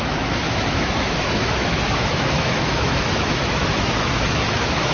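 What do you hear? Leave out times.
Steady rush of falling water from fountains, an even hiss that doesn't change.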